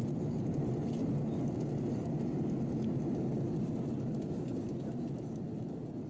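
Steady low rumble of an Airbus A330-200 cabin in flight, heard from a window seat: engine and airflow noise. It fades away over the last couple of seconds.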